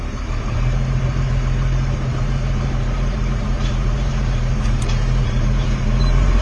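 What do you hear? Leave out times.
Diesel locomotive engine running under load while hauling a train.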